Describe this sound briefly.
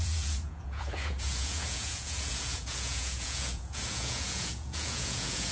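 Compressed-air paint spray gun run at low working pressure, giving a steady hiss of air and paint. The hiss is broken by many brief stops as the trigger is let off between passes.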